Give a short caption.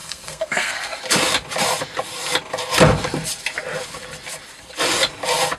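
Rope being cut on a weighted edge-retention test rig against a CPM Cru-Wear knife edge: a repeated rasping rub of cord across the blade.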